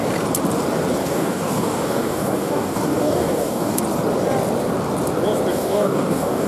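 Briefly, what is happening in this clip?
Steady murmur of many voices, with no single speaker standing out.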